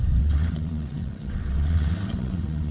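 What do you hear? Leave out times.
Land Rover Defender engine running and revving under load while the vehicle drives through flood water, with water splashing and spraying.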